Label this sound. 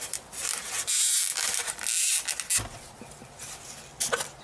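foam and wood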